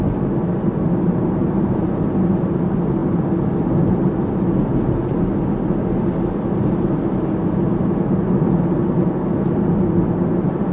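Tesla electric car driving: steady tyre and road noise with a low, even hum, no engine sound.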